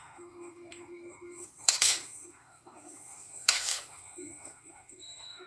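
A metal spoon clinking sharply against a plate twice during a meal, about two seconds apart, each clink ringing briefly, over a low steady hum.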